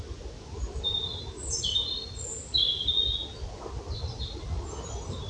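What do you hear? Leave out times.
A songbird calling.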